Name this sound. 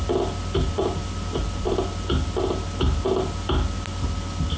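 keyboard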